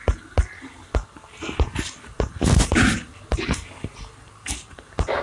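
Fingertip taps on a phone touchscreen: about a dozen short, sharp clicks at uneven spacing, with one louder thump about two and a half seconds in.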